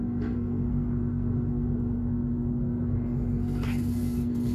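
Steady machine hum of a running room appliance, a constant low tone over a low rumble. Brief rustles from a framed poster being handled, the clearest about four seconds in.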